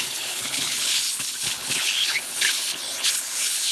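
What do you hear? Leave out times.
Vacuum cleaner running steadily, its crevice tool sucking up dust, lint and grit from a heap on cardboard. Small debris clicks and rattles as it is drawn up the tube.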